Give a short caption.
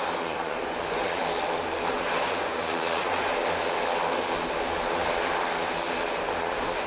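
Quest Kodiak 100 floatplane's Pratt & Whitney PT6A-34 turboprop running steadily at low power.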